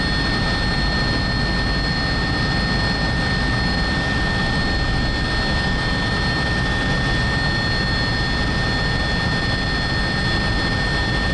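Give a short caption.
Cabin noise of an Agusta A109BA helicopter in cruise: its twin turboshaft engines and rotor give a steady heavy rumble with a constant high-pitched whine over it.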